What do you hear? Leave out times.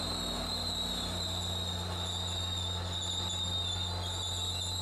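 MBTA commuter train passing: the diesel locomotive's steady low drone and the coaches' wheels running on the rails.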